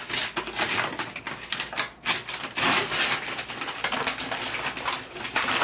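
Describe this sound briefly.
Brown packing paper and a cardboard shipping box being torn and pulled apart by hand.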